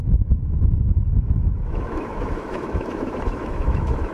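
Motorcycle running over a rough road with wind rumbling on the microphone. About two seconds in the rumble drops as the bike slows, and the engine's steady hum comes through more plainly.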